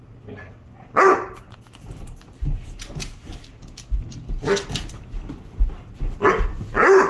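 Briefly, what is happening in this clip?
Basset hound barking in play.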